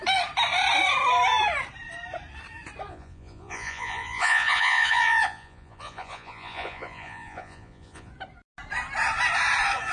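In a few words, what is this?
rooster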